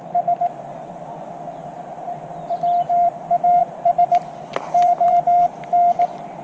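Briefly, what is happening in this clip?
Morse code (CW) from a portable ham radio transceiver: a single mid-pitched tone keyed on and off in dots and dashes over steady receiver hiss, with a few sharp clicks along the way.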